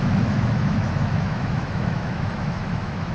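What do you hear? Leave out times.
Boeing 757-200's twin Rolls-Royce RB211 turbofans at takeoff thrust.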